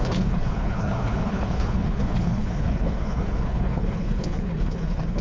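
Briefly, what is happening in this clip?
Lorry's diesel engine and drivetrain running at low speed, heard from inside the cab as a steady low rumble, with a few short clicks or rattles from the cab.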